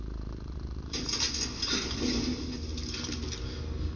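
Domestic cat purring close to the microphone, a steady low rumble. A scratchy rustle, like fur rubbing over the microphone, joins it about a second in and fades out near the end.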